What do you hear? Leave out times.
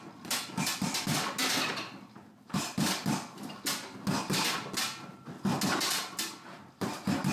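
Boxing gloves punching a hanging heavy bag.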